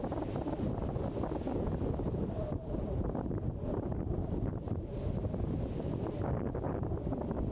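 Strong wind buffeting the microphone: a loud, steady, rumbling roar.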